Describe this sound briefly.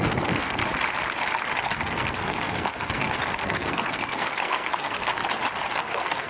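Hooves of a mounted squadron clattering on asphalt as many horses pass close by, with a murmur of crowd voices underneath.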